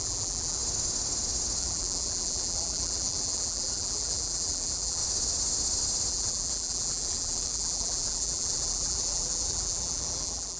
Soundscapes > Nature
Cicadas Close 2
Field Recording of some close cicadas